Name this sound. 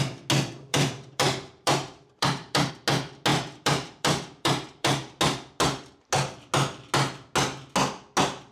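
hammer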